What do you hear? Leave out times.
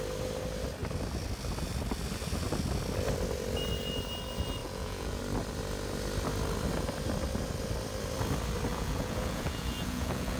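KTM 390 Duke single-cylinder engine running under way, its pitch wavering as it is ridden.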